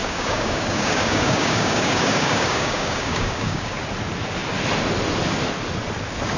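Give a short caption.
Storm-driven sea waves crashing and surging onto the shore in a strong gale.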